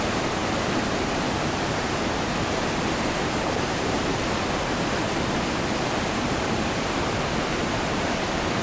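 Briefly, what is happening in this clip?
Låtefoss twin waterfall: the steady rush of heavy falling water and the white-water river below it, an even roar with no breaks.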